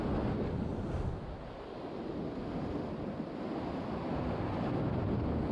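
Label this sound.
ocean waves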